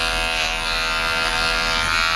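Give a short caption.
Electric hair clippers with a guard attachment buzzing steadily as they cut very short hair at the back and side of the head, the pitch wavering slightly as the blades move through the hair.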